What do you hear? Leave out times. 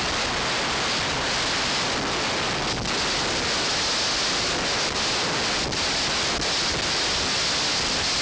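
Loud, steady wind rush on the microphone of a camera riding on a motorcycle at road speed, a constant hiss with no engine note standing out.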